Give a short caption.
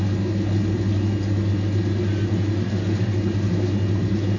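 Old washing machine running: a loud, steady electric-motor hum with no breaks or changes.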